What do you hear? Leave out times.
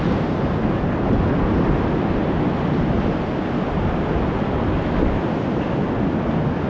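Big whitewater rapid rushing steadily around an open canoe, the waves breaking and splashing against the bow.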